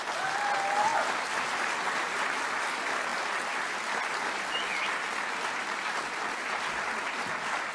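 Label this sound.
audience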